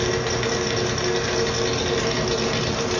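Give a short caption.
Bandsaw cutting through flat steel bar stock.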